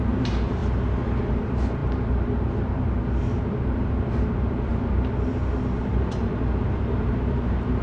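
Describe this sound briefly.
A steady low rumbling drone, with runs of sharp clicks.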